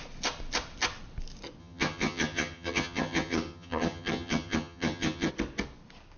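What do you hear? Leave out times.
Chef's knife chopping Italian parsley on a wooden cutting board: a few slow knocks.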